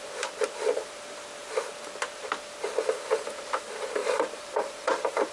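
Long LEGO plates sliding through slots in a LEGO box: a run of irregular light plastic clicks and ticks, sparse at first and coming faster and louder near the end.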